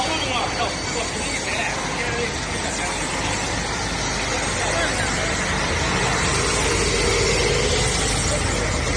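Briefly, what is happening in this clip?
Continuous biochar carbonization machine running: a steady mechanical noise from its motors, rotary valves and conveyors, with a faint thin high whine.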